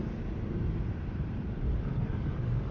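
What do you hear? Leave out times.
City street traffic: a steady low rumble of passing jeepneys, tricycles, motorcycles and cars.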